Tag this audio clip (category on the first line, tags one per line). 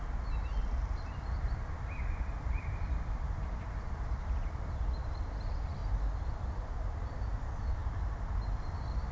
Soundscapes > Nature
raspberry-pi
alice-holt-forest
phenological-recording
meadow
natural-soundscape
field-recording
nature
soundscape